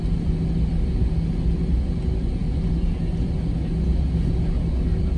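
Airbus A320 cabin noise while taxiing: the jet engines' steady low rumble at taxi thrust, with a steady low hum running through it.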